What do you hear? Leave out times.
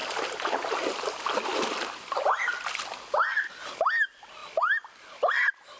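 Water splashing and sloshing as a person wades through a shallow stream.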